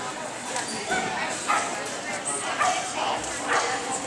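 A dog barking in several short, high yips, over a background of people's chatter.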